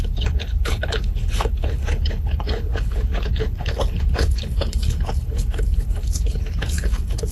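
A person chewing a mouthful of glazed honey chicken, with quick, faint, wet smacking clicks of the lips and mouth, many to the second.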